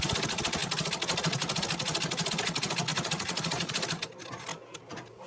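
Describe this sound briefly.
Antique treadle sewing machine running, its needle stitching steadily as it embroiders, heard faintly.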